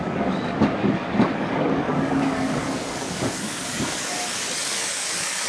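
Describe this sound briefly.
Train wheels clicking over rail joints as coaches pass.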